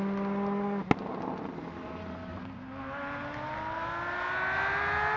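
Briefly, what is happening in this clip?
Audi S1 EKS RX quattro rallycross car's turbocharged four-cylinder engine accelerating hard, its pitch climbing and dropping in quick steps through a string of upshifts. Sharp cracks come at several gear changes.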